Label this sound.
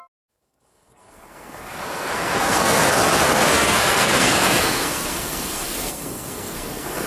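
ocean waves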